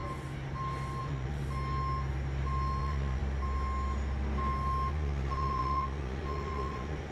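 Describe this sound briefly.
Diesel delivery truck engine running steadily at low speed.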